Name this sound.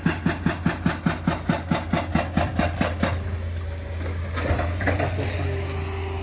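knocking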